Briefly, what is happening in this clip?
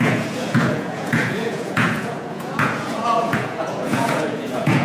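A basketball being dribbled on an indoor court.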